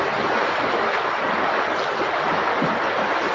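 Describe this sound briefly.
Steady, even rush of river water flowing past the bank.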